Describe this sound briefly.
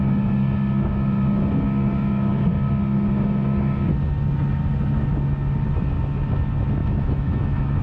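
Outboard motor of a small open boat running at full speed: a steady engine drone over rushing water, with wind buffeting the microphone.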